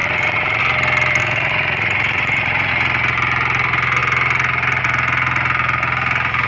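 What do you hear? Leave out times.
Single-cylinder air-cooled diesel engine of a walk-behind power weeder running steadily under load as its rotary tines till weeds into the soil.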